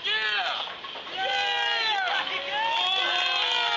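People yelling and cheering after a bowling strike: a short cry just after the start, then long drawn-out overlapping yells from about one and a half seconds in.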